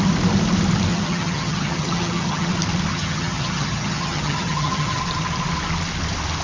汕頭, Bali Dist. - Farmland irrigation waterway
Farmland irrigation waterway, The sound of water, Bird calls, Aircraft flying through
Sony PCM D50